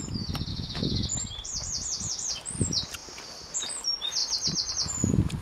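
A songbird singing in repeated high trills and chirps, over the crunch and chew of a raw, fibrous thistle stem being bitten and eaten.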